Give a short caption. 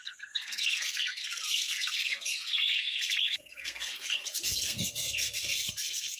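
A flock of budgerigars chattering continuously in fast, high twittering and chirps.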